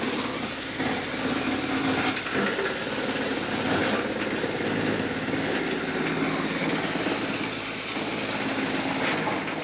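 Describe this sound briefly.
Wood crusher running steadily, grinding wood into sawdust, with a constant low engine-like hum under the dense mechanical noise.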